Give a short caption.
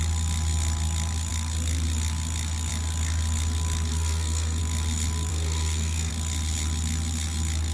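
Line paying out from a carp fishing reel in free-spool as a bait boat carries the rig out, a steady fast mechanical ticking over a low steady hum.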